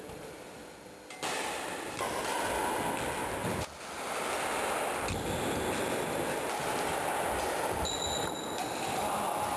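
Doubles badminton rally on a wooden sports-hall floor: a steady rumbling hall noise with the players' footsteps and shuttlecock hits, and brief high shoe squeaks on the floor near the end.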